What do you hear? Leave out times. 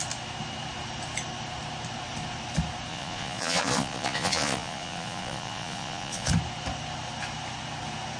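Ventilation fan running with a steady hum, under irregular sharp clicks, knocks and clatters of scrap parts being handled.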